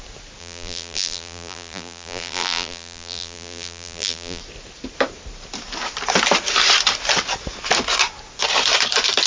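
A cardboard graphics-card box being opened by hand, with scattered scrapes and clicks of the flaps and lid. From about six seconds in comes a steady crinkling of the metallic anti-static bag around the card.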